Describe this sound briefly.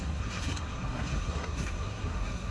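Hydraulic slide-out system of a Grand Design Momentum fifth wheel running as the main slide retracts: a steady motor whine with a few clicks.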